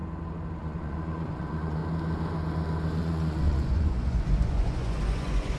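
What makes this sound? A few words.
truck engine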